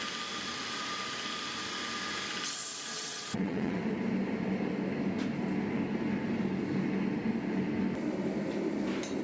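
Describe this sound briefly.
A steady low roar.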